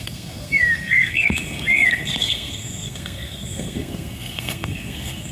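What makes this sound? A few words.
bird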